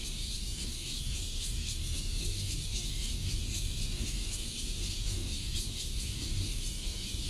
新福里, Guanshan Township - Cicadas sound
Cicadas sound, Traffic Sound, Small towns
Taitung County, Guanshan Township, 7 September 2014, 10:41